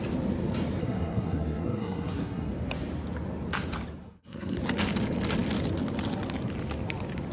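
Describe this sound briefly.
Steady supermarket background noise with scattered clicks and crackles of plastic produce packaging being handled.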